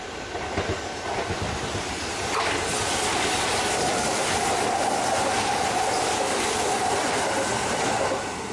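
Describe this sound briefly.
Kintetsu Aoniyoshi limited express train approaching and passing close by, its wheels clattering over rail joints.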